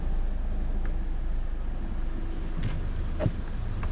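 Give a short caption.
Car driving slowly over packed snow, with steady engine and tyre noise heard from inside the car.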